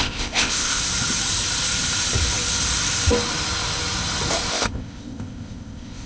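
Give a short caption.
Kitchen tap running and splashing into a plastic bowl in a stainless-steel sink as a dishwasher filter is rinsed, with a few knocks from the parts.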